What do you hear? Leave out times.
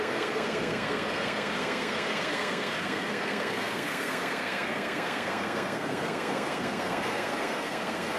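Electric-hauled container freight train passing through a station without stopping: a steady rumble and clatter of the wagons' wheels on the rails.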